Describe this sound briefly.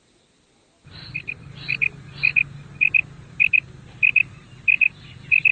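Female quail (madi batair) calling.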